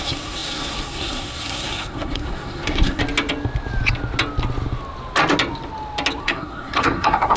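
Scattered sharp clicks and knocks of hands working at the wiring under an old bulldozer's dashboard, the loudest about halfway through and again near the end. A faint siren wails slowly up and down in the background.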